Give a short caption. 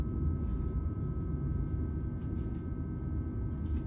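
Inside a moving ÖBB Cityjet double-deck passenger coach: the steady low rumble of the train running along the track, with faint steady whining tones and scattered light clicks.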